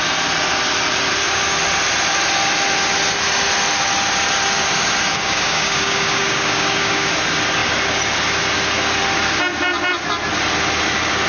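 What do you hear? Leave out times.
A yellow rail maintenance-of-way machine's engine running steadily as it rolls along the track past.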